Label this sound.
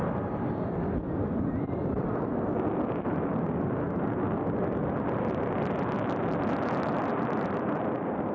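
jet aircraft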